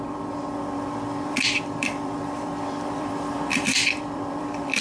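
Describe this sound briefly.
A chef's knife halving, peeling and chopping an onion on a wooden cutting board: irregular sharp taps of the blade on the board and crunches of onion, coming in clusters, over a steady background hum.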